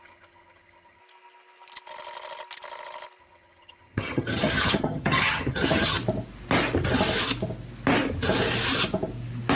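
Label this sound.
hand plane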